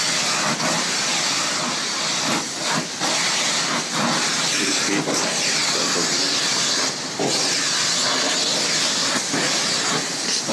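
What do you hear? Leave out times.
Vacuum cleaner running, its hose and brush nozzle drawn through a cat's fur: a steady suction hiss with many brief dips.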